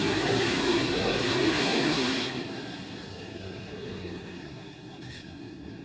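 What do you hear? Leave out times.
A pack of dirt late model race cars passes close by at racing speed, several V8 engines running over one another with wavering pitch.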